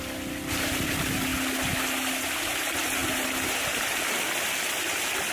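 Water spilling over a pool's raised tiled spillway edge into the basin below: a steady splashing rush that takes over under a second in.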